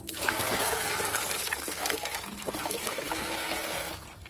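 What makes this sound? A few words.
pouring water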